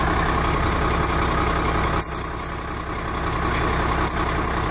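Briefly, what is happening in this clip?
Rear-mounted diesel engine of a 1993 Gulfstream Friendship diesel-pusher motorhome idling steadily.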